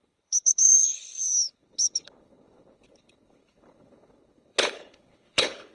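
A gundog whistle blown: one held high note for about a second that drops at the end, then two short pips. Near the end, two shotgun shots fired in quick succession, under a second apart.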